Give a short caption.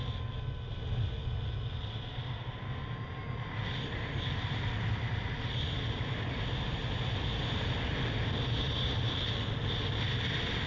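Wind rushing over the microphone of a paraglider in flight.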